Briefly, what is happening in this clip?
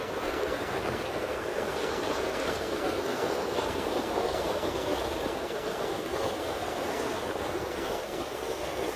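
Channel water washing and sloshing against the stone blocks of a jetty, an unbroken wash of splashing.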